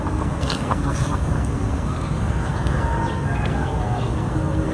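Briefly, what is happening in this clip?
Free-ranging chickens clucking now and then, short faint calls, over a steady low rumble, with a few sharp clicks.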